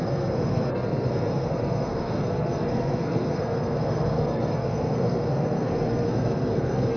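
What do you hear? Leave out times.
Steady in-flight cabin drone of an Airbus A330-300, the noise of its engines and of air rushing past the fuselage, with a steady hum in the low and middle register.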